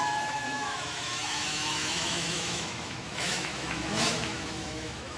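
Several small 50cc youth dirt bike engines running as the bikes race around the track, with two brief louder bursts about three and a half and four seconds in.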